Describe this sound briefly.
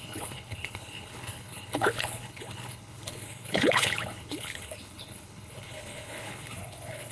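Fish breaking the surface of a fishpond: scattered small splashes.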